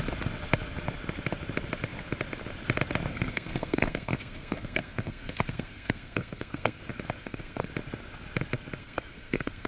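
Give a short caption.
Suzuki V-Strom 650 V-twin motorcycle ridden on a gravel trail, its engine muffled under a steady crackle of gravel and rattle.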